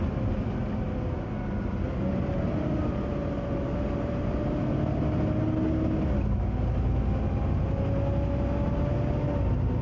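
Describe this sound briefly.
Volvo B7TL double-decker bus driving, heard from the upper deck: steady engine and road rumble under a loud cooling fan.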